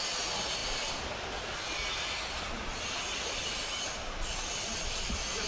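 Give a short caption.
Steady rushing of a river in flood, fast muddy water running under a bridge.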